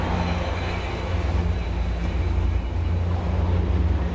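Amtrak California bi-level passenger cars rolling past close by: a loud, steady low rumble of steel wheels on rail.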